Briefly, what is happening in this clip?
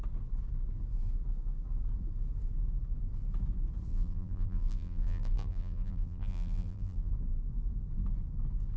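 In-cabin drive noise of a 2014 Honda Civic's 1.8 i-VTEC four-cylinder on the move: a steady low rumble of engine and road, with scattered light clicks and knocks.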